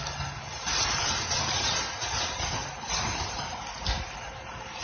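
Insects calling in a steady, high-pitched chorus.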